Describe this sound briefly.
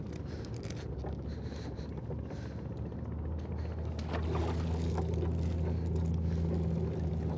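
A small boat's engine running steadily.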